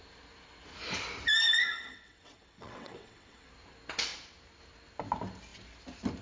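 Ceramic ware being handled and set down: a rub, then a sharp clink with a short ring from a plate about one and a half seconds in, followed by several separate knocks of pieces put down on a surface.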